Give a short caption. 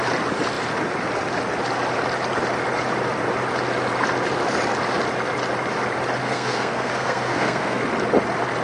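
Steady engine hum of the small boat carrying the microphone, with water washing around the hull and wind buffeting the microphone.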